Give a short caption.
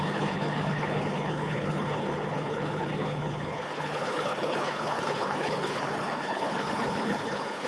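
An engine idling steadily.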